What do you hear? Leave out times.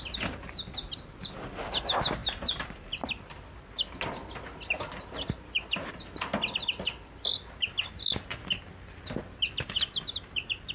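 Baby chicks in a brooder peeping, many short high-pitched peeps in rapid clusters from several birds at once, with scattered sharp taps and knocks.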